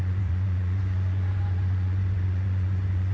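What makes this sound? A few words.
engine stand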